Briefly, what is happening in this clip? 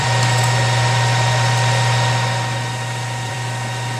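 Metal lathe running steadily with no cut, spinning brass rod stock in its collet to check that the stock runs true.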